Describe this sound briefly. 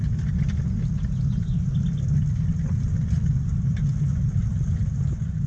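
Steady low rumble of a 7¼-inch gauge miniature train running on its track, with faint scattered clicks.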